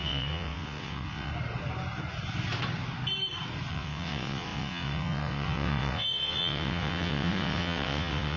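Steady road traffic noise with engines running, and two short sharp sounds with a brief ringing tone about a third of the way in and again two-thirds in.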